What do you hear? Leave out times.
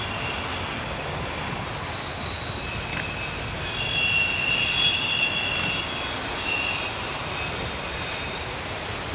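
Freight train of autorack cars rolling past: a steady rumble of wheels on rail.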